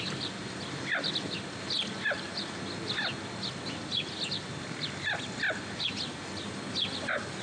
SBG, El Pujol - Tarde
Aves, ranas, el viento y como contrapunto, el sonido contínuo del motor de la bomba de agua en la balsa.